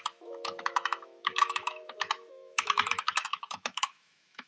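Typing on a computer keyboard: quick runs of keystrokes with short pauses between them, then a few single key presses near the end.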